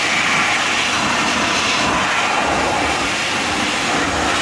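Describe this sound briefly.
Waterblazer Paw-R high-velocity dog dryer running, blowing a steady, loud rush of air with a faint motor whine under it. The rush swells and dips in places as the nozzle moves through the puppy's coat.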